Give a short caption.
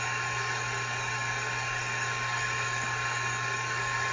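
Steady 1 kHz test tone with hiss and a low hum, heard through a signal-tracing sniffer probe held near a transistor in the equalizer's audio stage.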